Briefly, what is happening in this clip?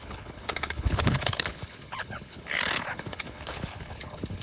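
Small green parrots moving about in dry branches and leaf litter.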